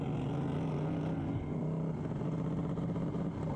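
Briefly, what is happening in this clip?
Racing lawn mower's engine heard from on board, running hard, falling in pitch as it eases off for each turn and climbing back as it accelerates down each straight, several times over.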